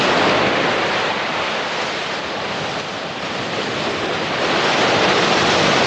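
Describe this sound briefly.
Sea surf.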